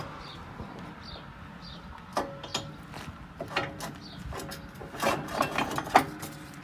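Metal square tube of a crop-divider hoop being pushed into its steel mounting bracket: a series of metallic knocks and clanks, a few close together near the end, with a faint ring after them.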